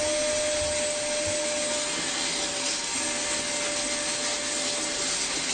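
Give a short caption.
Shop vacuum running steadily with a constant whine, its hose nozzle sucking sanding dust off a carved wooden plaque.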